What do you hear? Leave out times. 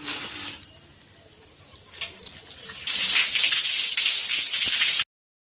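A snakehead fish being scraped and cut against a boti's curved blade.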